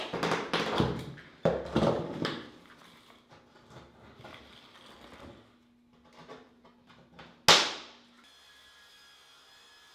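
Knocks and handling thuds as the foam shower-pan board and tools are moved about, then fainter rustling. About seven and a half seconds in comes one sharp, loud knock with a brief ring, followed by a faint steady hum.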